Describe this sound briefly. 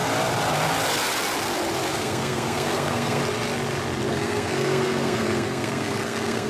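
Engines of lifted mud-bogging trucks revving and running under load as they churn through deep mud, the pitch climbing and falling.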